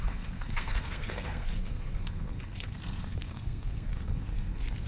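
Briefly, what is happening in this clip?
Steady low wind rumble on the microphone over small waves lapping at a rocky lakeshore.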